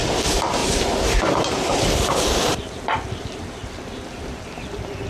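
Pork slices with green peppers and dried cowpeas sizzling in a wok while a metal ladle scrapes and stirs them. The sizzle cuts off abruptly about two and a half seconds in. A single sharp knock follows, then quiet.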